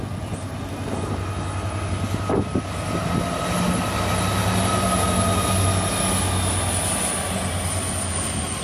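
GBRF Class 66 diesel locomotive passing, its two-stroke V12 engine running with a steady low hum and a high whine over it, loudest as it goes by in the middle and easing off after. Two sharp knocks, just after the start and again about two seconds in.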